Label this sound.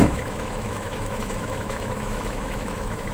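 boiling pot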